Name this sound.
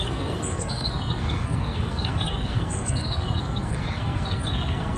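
bird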